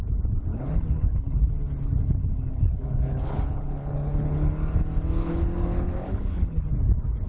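Toyota AE86 Sprinter Trueno's swapped-in 5-valve (AE101-type) 4A-G engine heard from inside the cabin while pulling under acceleration, over road rumble. The engine note steps with a gear change about a second in, climbs steadily from about three seconds, then drops with the next gear change near the end.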